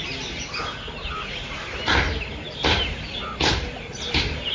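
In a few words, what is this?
knocking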